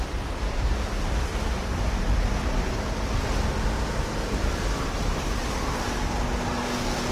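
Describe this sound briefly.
Express cruiser running at speed through choppy inlet water: a steady rush of hull wash and breaking wake with a faint engine drone. Wind buffets the microphone.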